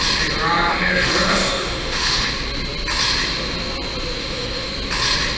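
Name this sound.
RC car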